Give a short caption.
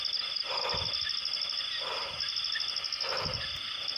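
Night insects, crickets, chirping in a steady, fast-pulsing high trill.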